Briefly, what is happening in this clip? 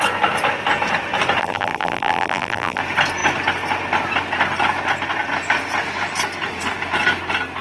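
Mitsubishi BD2G mini crawler bulldozer moving over dirt: its diesel engine running under a dense, rapid clatter from the steel tracks.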